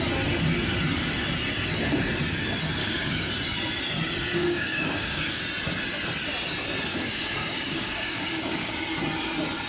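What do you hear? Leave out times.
Steam hissing from a W. G. Bagnall 0-4-0 saddle tank steam locomotive as it moves off with a short train, while its brake van and open wagons roll past on the rails with a steady rumble.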